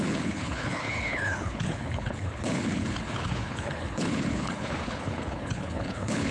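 Aerial firework shells bursting overhead: four sharp bangs spaced about one and a half to two and a half seconds apart, each followed by a short rumble.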